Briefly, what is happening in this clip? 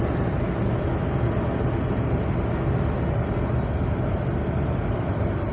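Steady road and engine noise heard inside the cabin of a Nissan car cruising on a motorway at about 90 km/h, a low, even rumble with tyre hiss.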